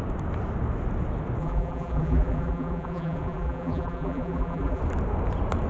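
Outdoor city street noise: a steady low rumble, with a few faint clicks near the end.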